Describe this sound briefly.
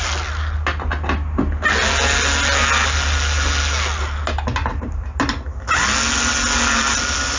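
Cordless screwdriver backing out the Torx T15 screws from a dishwasher door.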